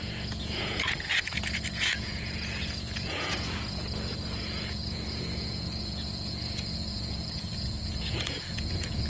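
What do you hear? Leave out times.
Crickets chirring steadily in the grass over a low steady rumble.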